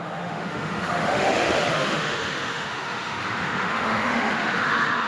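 Road traffic passing: a rush of tyre and engine noise that swells twice, about a second in and again around five seconds in.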